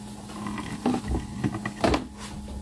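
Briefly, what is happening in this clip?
Sewer inspection camera being pushed along inside the pipe: scattered knocks and scrapes as the camera head and push cable move, over a steady electrical hum.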